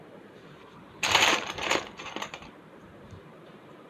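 Small plastic letter tiles of a word board game clicking and clattering together as a hand sorts through them and picks one out: a cluster of clicks lasting about a second and a half, starting about a second in.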